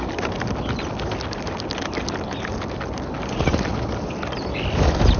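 European starlings pecking at seed on snow: many light, irregular taps and clicks of bills at the food, with a few short calls, one of them about four and a half seconds in.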